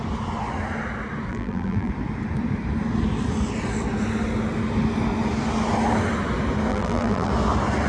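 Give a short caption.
Road traffic going by.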